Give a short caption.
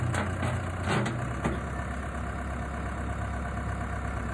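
Deutz-Fahr Agroplus 85 tractor's diesel engine running.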